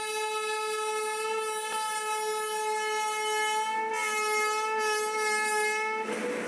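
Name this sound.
train horn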